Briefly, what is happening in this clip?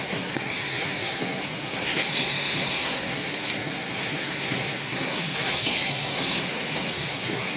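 Industrial programmable pattern sewing machine running, stitching through a clear plastic template.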